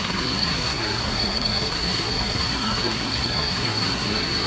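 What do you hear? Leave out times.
Homemade wind machine of several electric ducted fans running at full speed: a steady rush of air with a constant high whine.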